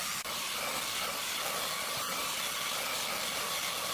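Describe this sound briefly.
Woodworking power tools in turn: a table saw ripping a hardwood board.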